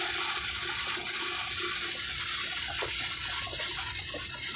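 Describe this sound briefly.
Steady rushing noise of wind and road on the phone's microphone while riding in a moving motorcycle tricycle.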